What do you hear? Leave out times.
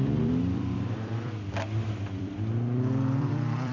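Off-road 4x4 SUV engines revving up and down again and again.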